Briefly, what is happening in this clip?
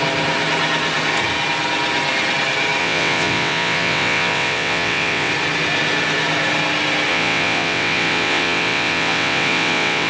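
EPS foam hot-melt recycling machine running, its electric drive motors and screw extruder giving a steady machine hum with several steady pitched tones.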